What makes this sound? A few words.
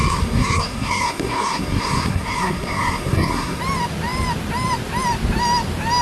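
predator call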